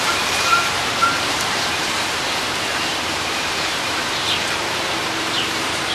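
Breeze rustling through the leaves of native bush and palm fronds in a steady hiss, with bird calls over it: a few short notes in the first second or so, then brief higher chirps later on.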